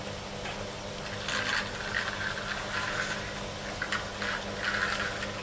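Plastic toy truck pushed back and forth across a tiled floor, its wheels and gears whirring and rattling in several short bursts, over a steady low hum.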